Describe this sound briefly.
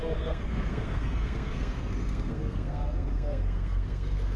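A vehicle's engine and road rumble heard from inside the cabin, running steadily in slow traffic.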